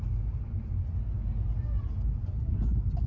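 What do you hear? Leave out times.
Steady low rumble of a car's interior as it drives slowly, with faint scattered clip-clop of horses' hooves on the road outside.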